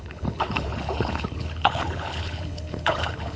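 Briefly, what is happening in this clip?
Water sloshing and splashing around a person wading through a shallow pond while pushing a bamboo-framed push net (sip jal).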